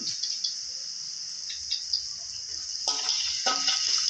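Palm sugar and pounded garlic, coriander-root and pepper paste sizzling steadily in a little oil in a wok. A metal spatula scrapes and clicks against the pan from about three seconds in.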